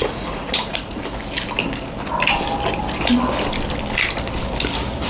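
Several people eating steamed momos by hand: wet chewing and mouth smacks, with scattered short clicks.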